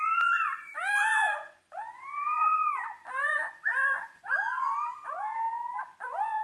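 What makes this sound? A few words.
wolf pup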